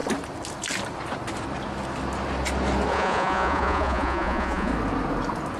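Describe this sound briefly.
Water poured from a plastic watering can splashing onto a plastic wheelie bin.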